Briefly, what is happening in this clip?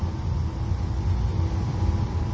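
Steady low rumble of a JR 183 series electric limited-express train running, heard from inside the passenger car.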